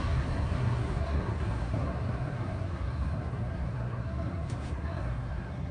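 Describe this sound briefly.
Metra commuter train passing close by.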